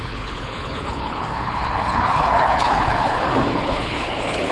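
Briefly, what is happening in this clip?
A motor vehicle passing close by.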